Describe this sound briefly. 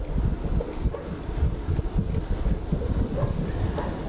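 Loud wind buffeting the microphone of a GoPro action camera on a moving bicycle: a dense, gusty low roar that rises and falls unevenly throughout.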